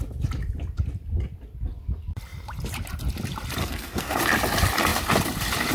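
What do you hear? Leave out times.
A German Shepherd splashing and sloshing water in a plastic paddling pool.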